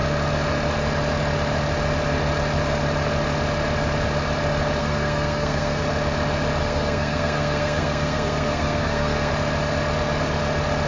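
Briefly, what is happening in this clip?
K-Lion Commander 200 ATV engine running steadily while riding at road speed.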